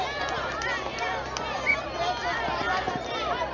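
A crowd of children talking and calling out over one another, many overlapping voices with no single one standing out.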